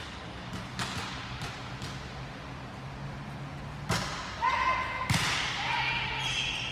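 Volleyball match play in a large gym: a few light ball knocks, then two sharp smacks of the ball being hit, about four seconds in and again a second later, with players' short shouts as the rally starts.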